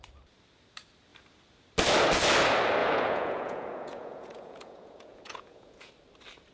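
A single gunshot about two seconds in, its report rolling away for about three seconds, with a few light metallic handling clicks before and after.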